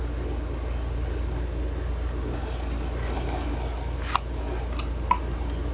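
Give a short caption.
Cardboard packaging being handled as an inner tray is slid out of its box sleeve.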